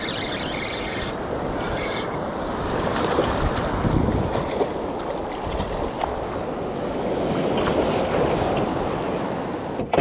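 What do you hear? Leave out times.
Steady surf and wind noise on the microphone while wading.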